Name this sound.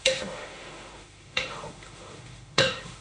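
stirring spoon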